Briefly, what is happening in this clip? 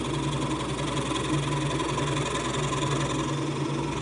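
Homemade bench drill press, driven by a washing-machine motor through a belt, running steadily while an 18 mm spade bit bores into a thick block of wood.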